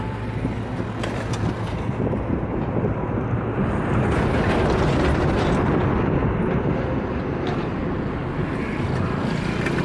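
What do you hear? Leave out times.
Long freight train of covered wagons rolling past behind an electric locomotive: a continuous rumble and clatter of steel wheels on the rails.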